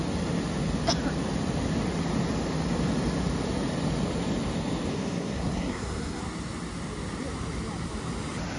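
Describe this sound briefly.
Steady rushing of a powerful jet of water shooting from a dam outlet and crashing into the creek below.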